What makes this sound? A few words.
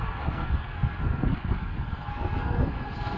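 heavy machinery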